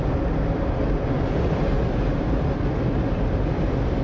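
Steady rumble of a vehicle driving on a gravel road, heard from inside the cabin: tyre and engine noise with no sudden events.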